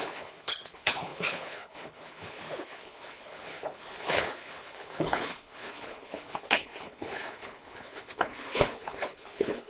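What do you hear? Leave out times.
A 500D Cordura haversack bag handled and turned around on a table: irregular fabric rustling with scattered small knocks and clicks.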